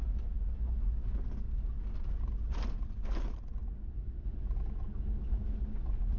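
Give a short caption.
Toyota Land Cruiser 70's 1HZ straight-six diesel engine running steadily under way on a dirt forest road.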